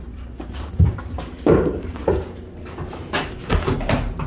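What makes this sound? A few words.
reciprocating saw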